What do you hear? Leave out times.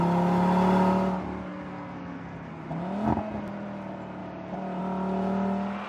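Audi RS3's 2.5-litre turbocharged five-cylinder engine pulling hard through the gears.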